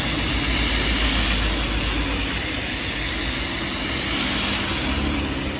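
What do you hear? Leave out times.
Road traffic ambience: cars and buses running on slushy, snow-covered streets, with the background noise changing abruptly a few times.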